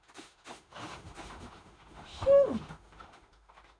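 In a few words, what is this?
spray bottle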